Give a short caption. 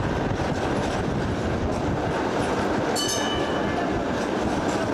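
Tram running along street track, heard from on board: a steady rumble of wheels on rail, broken by a few sharp metallic clanks.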